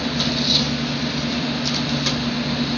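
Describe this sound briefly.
A steady low machine hum throughout, with a few faint, scattered crackles and ticks as masking tape is peeled away from a freshly seam-sealed panel.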